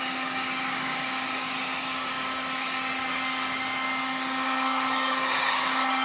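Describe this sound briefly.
Drill Master heat gun running steadily, its fan blowing hot air with an even hum and hiss, held over wax-coated canvas to melt the wax into the fabric.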